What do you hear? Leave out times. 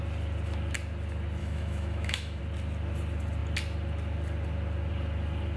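Steady low hum under a handful of faint, short clicks and rustles as rose petals are pulled off the flower by hand and dropped onto a salad.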